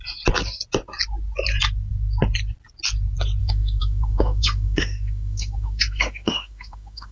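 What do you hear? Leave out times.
Close-miked eating of fried flat rice noodles (kway teow): wet chewing and smacking mixed with sharp clicks of forks against the serving dish.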